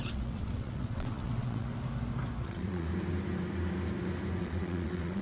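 A steady low motor hum that shifts to a slightly different pitch a little under halfway through, with a few faint clicks from hands pulling apart sticky jackfruit.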